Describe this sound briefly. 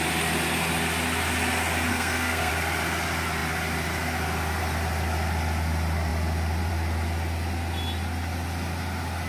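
Hino 500 FM 260 JD truck's diesel engine running steadily under load as the truck climbs a steep hairpin bend.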